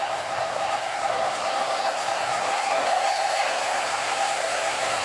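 Lionel 8652 Santa Fe F3 toy locomotive running with its Pullmor motor and gears giving a steady whine, along with the rolling of its train on O-gauge track. The motor is working hard to pull a heavy train, the transformer turned up high.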